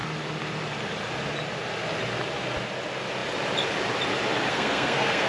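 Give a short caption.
Engines of off-road 4x4 trucks running at low speed as they crawl one after another up a rutted dirt trail, the engine pitch wavering as the throttle is worked, with a few sharp knocks along the way.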